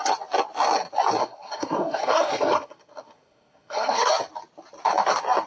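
Inflated latex modelling balloons rubbing and squeaking against each other as they are handled and woven together, in irregular bursts with a brief pause about two and a half seconds in.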